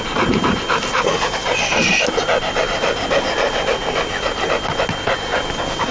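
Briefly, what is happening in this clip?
A pointer dog panting faintly and steadily, mouth open, as it rests after a retrieve.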